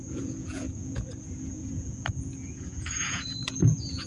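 Tarot cards being handled and shuffled: small clicks, a short papery rustle of the deck about three seconds in, and one sharp tap near the end. Insects trill steadily behind, with a high, even tone.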